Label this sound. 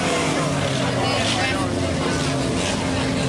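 race car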